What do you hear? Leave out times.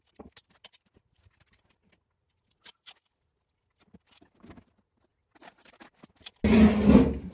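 Shop handling noises.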